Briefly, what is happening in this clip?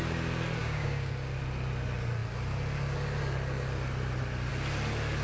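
ATV engine running steadily at low speed under way.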